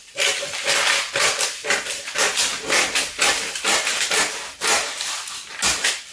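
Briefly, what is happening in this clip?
Scissors cutting through brown pattern paper.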